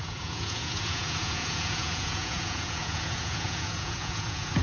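Raw tomato purée poured into onions frying in hot ghee, setting off a loud, steady sizzle that swells within the first second and holds. A brief knock near the end.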